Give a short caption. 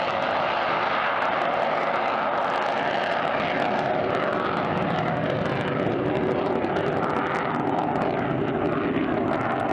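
F-16D fighter jets climbing away in afterburner.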